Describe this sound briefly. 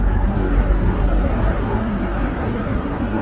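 City street traffic noise.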